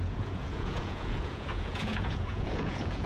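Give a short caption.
Water being poured into a fish box packed with ice and fish.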